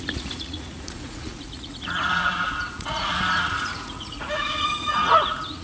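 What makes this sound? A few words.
goose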